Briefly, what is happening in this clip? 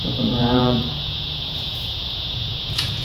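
Sand grit scraping and crunching between a sapphire window and a glass window as the two are pressed together and rubbed around by hand.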